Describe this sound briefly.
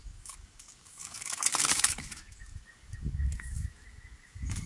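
Bursts of flapping and metallic jangling as a hooked peacock bass shakes on a metal lip gripper while the hook is worked out with pliers, coming several times with quiet gaps between.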